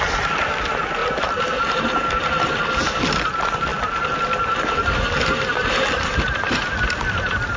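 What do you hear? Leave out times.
Electric wheelchair trike running along a gravel track.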